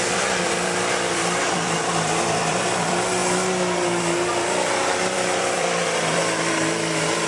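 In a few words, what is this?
diesel engine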